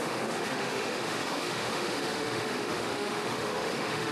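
R160 subway train running, giving a steady, loud mix of noise and low hum that holds even throughout.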